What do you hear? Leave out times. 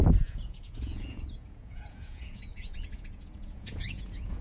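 A flock of Eurasian siskins twittering in quick, high chirps throughout, with wing flutters as birds land and take off.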